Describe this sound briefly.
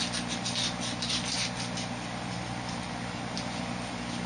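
Scissors snipping open a package, with the wrapper crinkling.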